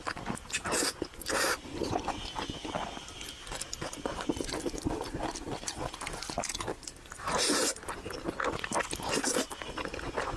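A person slurping spicy noodles and chewing wetly with many small mouth clicks, with several loud slurps, the longest about seven and a half seconds in.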